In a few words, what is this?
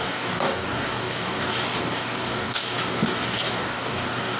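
spoon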